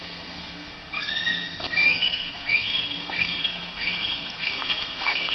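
Bird chirping: a quick run of short, high notes at several pitches, starting about a second in and going on repeatedly.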